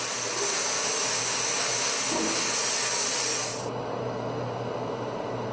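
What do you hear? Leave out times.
Sandblasting cabinet blasting glass: a steady hiss of the abrasive air jet.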